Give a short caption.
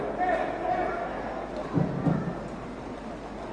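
Indoor pool hall ambience during a water polo match: faint, distant voices and shouts over low splashing of swimming players, quieter than the commentary around it.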